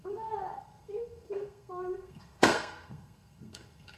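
A child's voice making short wordless sounds, then a single sharp crack of a spring-powered Nerf blaster firing a dart about two and a half seconds in, followed by a couple of faint clicks.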